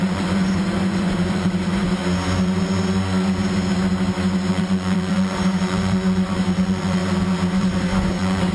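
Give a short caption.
Motor and propeller of the radio-controlled aircraft carrying the camera, running at a steady pitch with a constant hum and a rushing hiss of air.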